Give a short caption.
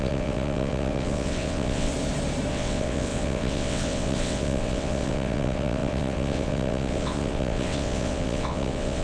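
Steady, loud roar of a commercial wok stove under a wok of simmering sauce.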